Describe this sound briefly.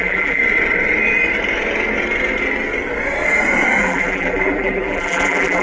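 Rocket-launch-themed lightsaber sound font playing from a saber's speaker.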